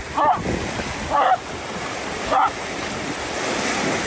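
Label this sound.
dog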